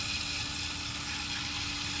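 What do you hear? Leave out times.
A LEGO Technic electric motor and its gear train running steadily, driving the toy truck as it tows a trailer car across soapy glass.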